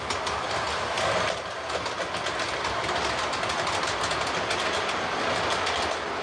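Model railway train running along the track: a steady whirr with rapid clicking of the wheels over the rail joints, growing a little louder.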